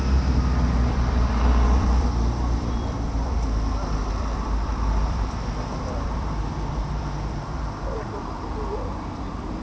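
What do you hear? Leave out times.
Street traffic ambience picked up by an action camera's microphone.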